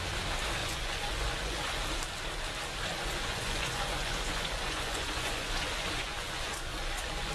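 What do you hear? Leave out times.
Steady rain falling on leafy shrubs and the ground, with many separate drops hitting close by.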